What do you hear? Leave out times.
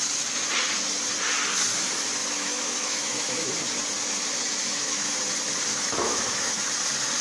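Stainless-steel soybean washing machine running: a steady motor drone with rushing water as the beans are washed and flushed through its spout into the tank.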